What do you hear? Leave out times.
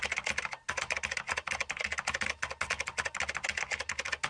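Rapid computer-keyboard typing, a fast run of key clicks broken by a few short pauses.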